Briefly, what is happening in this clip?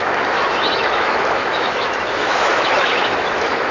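Steady rush of water with water birds calling now and then over it.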